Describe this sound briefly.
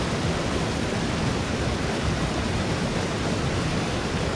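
Water pouring over a small spillway into churning whitewater, a steady rushing noise.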